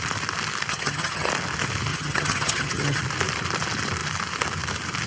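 Light rain pattering steadily: a fine hiss with scattered small ticks.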